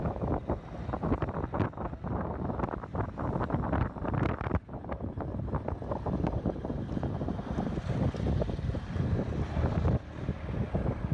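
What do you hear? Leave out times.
Motorcycle engine running steadily while riding, with wind buffeting the microphone.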